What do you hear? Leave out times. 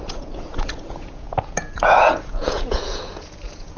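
Fingers mixing khichdi and mutton curry on a plate with many small clicks and squishes.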